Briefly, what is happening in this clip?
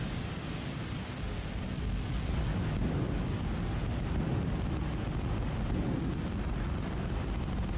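Fireworks and firecrackers packed on a ceremonial cart going off in a loud, continuous barrage of crackling bangs that lasts throughout.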